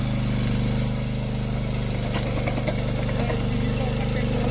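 Walk-behind power weeder's engine running steadily while it pulls a ridger through the soil, earthing up a narrow bed. There are a couple of brief clicks near the middle.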